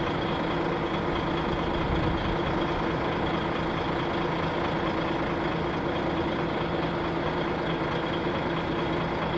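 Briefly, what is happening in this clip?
Heavy-haulage truck diesel engines running at a steady drone.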